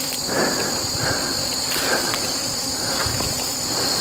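Steady insect chorus, a constant high-pitched drone in two bands, under an otherwise quiet woodland background.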